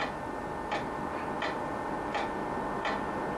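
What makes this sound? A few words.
clock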